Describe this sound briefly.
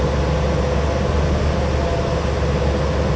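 New Flyer XD60 articulated diesel bus running, heard from inside the passenger cabin: a steady low drone with a constant mid-pitched hum.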